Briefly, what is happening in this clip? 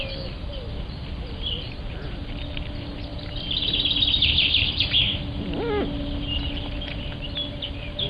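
Songbirds singing over a steady low background hiss.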